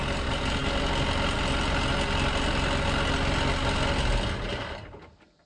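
1998 Ford New Holland 555E backhoe's diesel engine idling steadily, fading out near the end.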